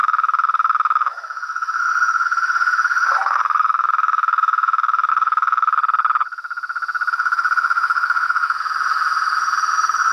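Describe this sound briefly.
Night chorus of frogs and toads: a loud, continuous pulsing trill over a steady high-pitched buzz.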